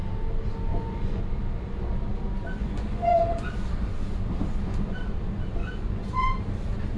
Heemstedestraat, Amsterdam, Netherlands - (296 BI) Metro ride
Binaural recording of a metro ride from Heemstedestraat.
Recorded with Soundman OKM on Sony PCM D100